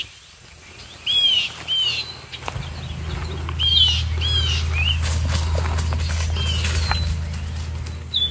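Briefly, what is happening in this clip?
A bird calling repeatedly with short arched chirps, often in pairs or threes, over outdoor background noise.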